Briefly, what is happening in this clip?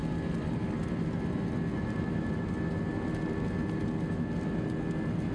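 Airbus A320 jet engines running, heard from inside the cabin: a steady loud rumble with a high engine whine, as the airliner rolls along the ground.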